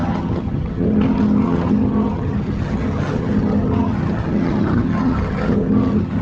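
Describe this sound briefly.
Can-Am ATV engine revving up and down repeatedly under throttle.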